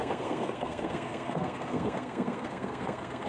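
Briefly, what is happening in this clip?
Toy tractor running with a steady, fast, engine-like chugging.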